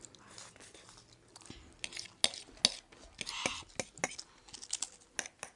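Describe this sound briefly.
Close-up eating sounds: crisp round potato biscuits being bitten and crunched, with chewing and now and then a fork clinking on a plate.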